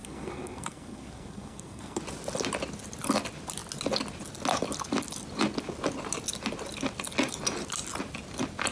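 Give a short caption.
Close-up eating: a dry, crunchy snack layered with cream being bitten and chewed.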